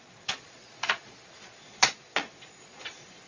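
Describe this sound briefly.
A blade chopping bamboo poles.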